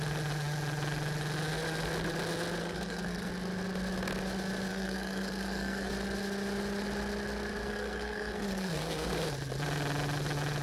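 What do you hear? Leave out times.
Racing kart engine running flat out on track.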